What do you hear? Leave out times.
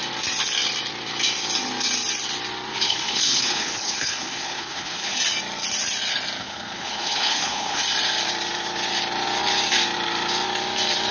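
Small two-stroke backpack brush cutter engine, about 30 cc, running at high revs as its metal blade cuts through grass and weeds.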